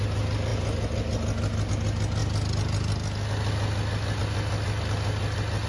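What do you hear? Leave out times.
A couple of knocks as the driver climbs on.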